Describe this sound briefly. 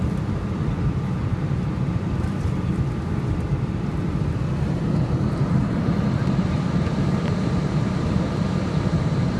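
Steady low rumble of an Air India Boeing airliner's cabin noise, engines and airflow, while descending on approach.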